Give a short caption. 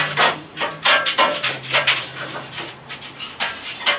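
Handling noise.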